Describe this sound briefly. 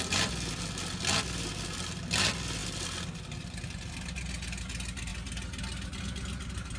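Chevrolet 502 cubic-inch big-block V8 in a 1969 C10 pickup idling steadily.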